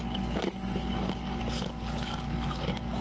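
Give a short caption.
Powdery freezer frost crunching as it is bitten and chewed, many crisp irregular crunches.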